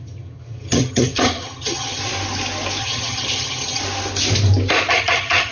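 Kitchen tap running for about two and a half seconds, with three sharp knocks just before it and a quick run of knocks near the end.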